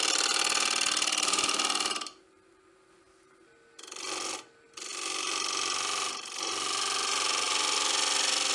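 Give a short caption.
Hand-held turning tool cutting a spinning wood blank on a lathe.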